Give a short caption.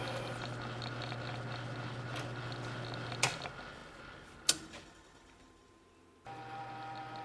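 Metal lathe running with a steady motor hum.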